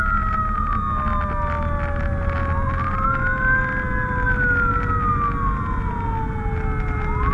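Fire truck siren wailing, its pitch climbing and then sliding slowly down about every four and a half seconds, over the steady low rumble of the truck's engine heard from inside the cab.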